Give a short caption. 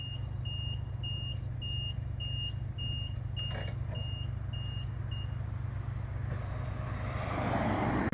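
Cityfort electric utility vehicle manoeuvring.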